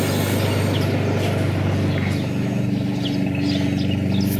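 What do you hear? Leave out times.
1/16 scale RC Stuart light tank running: a steady low motor and gearbox hum under the loud clatter of its tracks and drive on gritty tarmac, with a wavering whine.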